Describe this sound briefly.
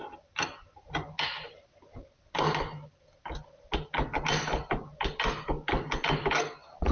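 Irregular sharp metallic clicks and knocks from an e-bike's rear hub-motor wheel being worked down into the frame dropouts.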